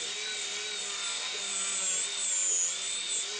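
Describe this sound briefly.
Electric rotary disc sander (a large angle-grinder-type machine with a hook-and-loop sanding pad) running steadily while sanding the flat face of a hardwood stair tread. A steady high motor whine sits over the scratch of the abrasive on the wood.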